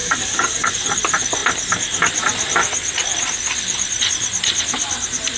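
Cooking oil glugging out of a plastic bottle into a wok, a quick run of gulps, about four a second, that stops about three seconds in. Crickets trill steadily in the background.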